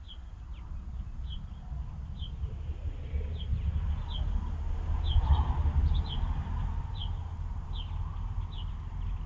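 A small bird calling: a short, high, downward chirp repeated about once a second, now and then doubled, over a steady low rumble.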